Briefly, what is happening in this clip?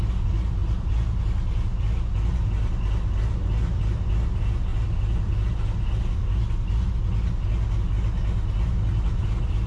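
Cammed, Procharger-supercharged 5.4-litre two-valve V8 of a 1999 Mustang GT idling and creeping at low speed with a steady, deep rumble.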